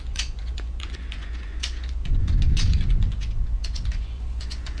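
Computer keyboard keystrokes: fast, irregular typing of a search phrase over a steady low hum, with a low rumble about two seconds in.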